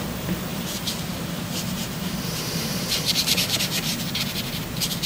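Watercolour brush loaded with water stroking quickly across textured watercolour paper: a faint, scratchy rubbing that becomes a rapid run of short strokes about two and a half seconds in.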